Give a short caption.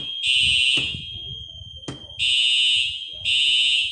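Building fire alarm sounding in the temporal-three pattern.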